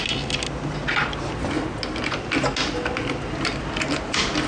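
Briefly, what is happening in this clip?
Plastic Rubik's Cube pieces clicking and tapping as they are handled and slid into place on the partly rebuilt cube.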